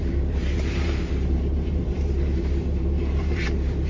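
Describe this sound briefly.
Steady low hum of a Fiat 500 idling, heard from inside its cabin.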